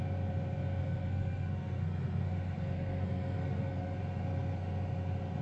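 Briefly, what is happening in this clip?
Tractor engine running steadily under load while pulling an air seeder, heard from inside the cab. A low drone sits under several steady whining tones.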